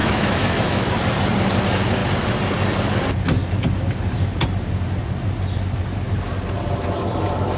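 A van driving: steady engine and road noise with a low hum. Two sharp clicks come about three and four seconds in.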